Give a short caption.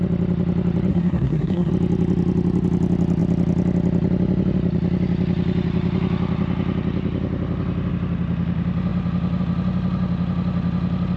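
2017 Yamaha FZ-10's crossplane inline-four idling steadily through an aftermarket exhaust.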